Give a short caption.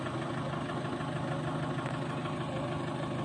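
Tractor's diesel engine running steadily at idle.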